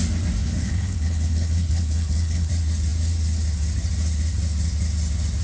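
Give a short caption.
Fuel-injected V8 firing up on a push-button starter.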